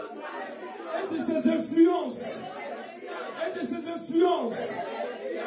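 Several voices praying aloud at once, overlapping so that no words stand out.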